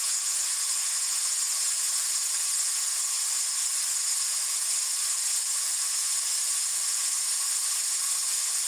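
Steady hiss of compressed air jetting from a nozzle through a venturi onto a small fan blade, with the fan whirring as it drives a small generator; the air supply is turned up to about 4 litres a minute.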